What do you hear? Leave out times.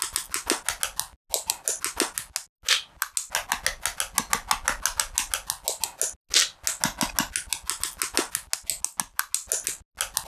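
Plastic LEGO bricks and plates being pressed together.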